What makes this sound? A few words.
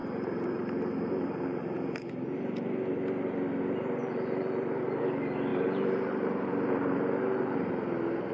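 engine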